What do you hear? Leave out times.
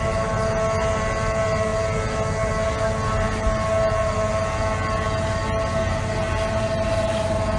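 Racing outboard engines running at steady high revs on the water: a continuous high-pitched whine over a low rumble.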